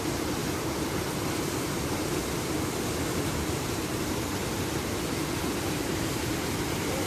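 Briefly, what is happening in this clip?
Narada Falls' whitewater rushing steadily down the rock cascade, heard at close range as a constant even roar of falling water.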